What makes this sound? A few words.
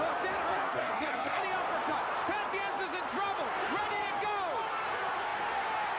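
crowd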